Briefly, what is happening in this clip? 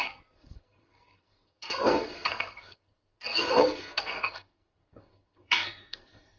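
Metal spatula scraping and stirring chunks of beef through tomatoes and oil in a metal cooking pot, in five short bouts, one with a ringing clink of metal on the pot.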